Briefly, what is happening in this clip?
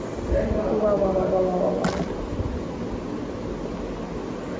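A few sharp crinkles and clicks of a plastic ketchup sachet being handled and squeezed.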